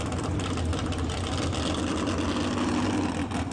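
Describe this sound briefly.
Mud truck engine running loud.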